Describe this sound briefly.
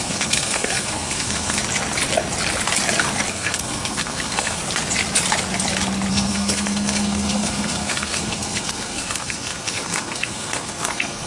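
A herd of collared peccaries moving through the undergrowth below: many scattered sharp clicks and snaps with rustling in the leaf litter, the clicks typical of peccaries clacking their teeth.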